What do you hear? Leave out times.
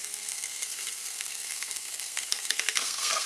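Meat frying and sizzling in a pot on a gas stove while a wooden spoon stirs it, with scraping and short knocks of the spoon against the pot.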